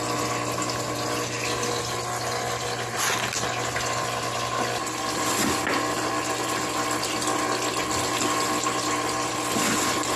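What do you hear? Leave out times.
Steady background hum with a water-like rush, like a running pump, broken by several short sharp knocks spread through it.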